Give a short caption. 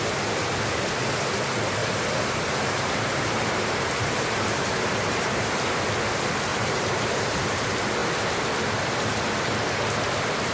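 Heavy rain falling steadily on corrugated metal roofs and trees, with runoff pouring off the eaves: a loud, even, unbroken hiss.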